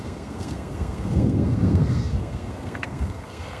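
Wind buffeting the microphone outdoors on open water: a low rumble that swells in the middle, with a couple of faint clicks.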